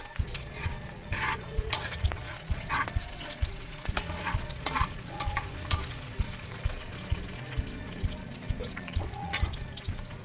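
Sliced onion and garlic sautéing in hot oil in a metal wok, sizzling steadily, with a spatula stirring and scraping the pan in several short strokes.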